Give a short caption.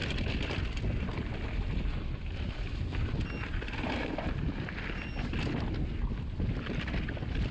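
Wind buffeting the microphone over the crackle and crunch of mountain bike tyres rolling fast over dry fallen leaves and dirt trail.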